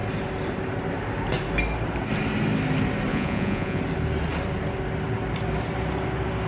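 Steady restaurant room hum with a couple of sharp clinks of eating utensils about a second in.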